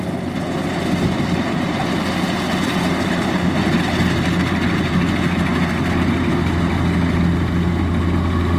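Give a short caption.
Kubota crawler combine harvester's diesel engine and threshing machinery running steadily while cutting rice.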